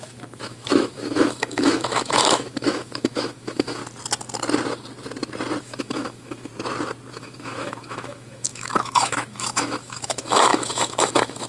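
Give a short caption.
Soft blended ice, pressed into small chunks, being bitten and chewed: crisp crunches in irregular bursts separated by short pauses, over a faint low hum.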